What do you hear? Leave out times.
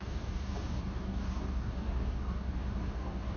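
Steady low hum inside a car cabin.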